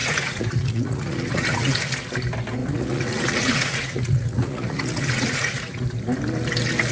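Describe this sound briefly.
2012 LG top-load washer agitating a large load in the wash phase.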